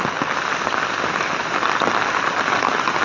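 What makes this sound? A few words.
rain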